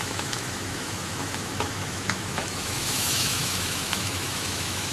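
Onions and spice masala frying in coconut oil in a pan on high flame, sizzling steadily with a few small clicks; the sizzle swells louder about three seconds in.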